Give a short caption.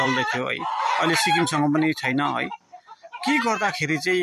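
A man talking.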